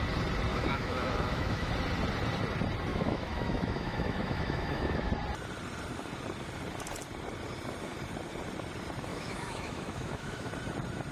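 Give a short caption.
Motorbike engine running and wind rushing over the microphone while riding.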